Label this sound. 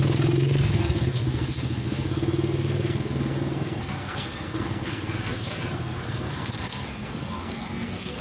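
motorcycle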